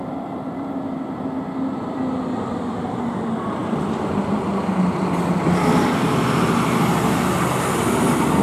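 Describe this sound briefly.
A fire engine on an emergency run.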